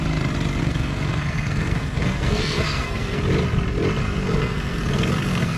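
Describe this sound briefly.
Vintage twinshock trials motorcycle engine running with constant throttle changes.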